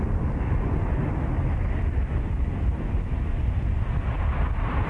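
Lockheed C-130 Hercules's four turboprop engines and propellers droning as the aircraft flies in low to land: a steady noise, heaviest in the low rumble.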